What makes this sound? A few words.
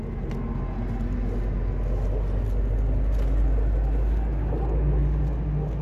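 wind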